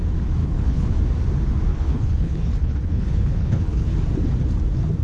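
Wind buffeting the camera microphone on an open boat deck as a loud, steady low rumble, mixed with water washing against the boat.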